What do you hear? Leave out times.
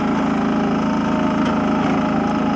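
Compact yard loader's engine running as the machine drives along.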